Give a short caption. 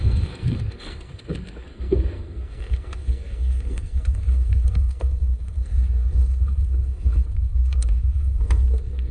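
Riding a bicycle: a steady low rumble of wind on the microphone and tyres on the path, with scattered small knocks and rattles.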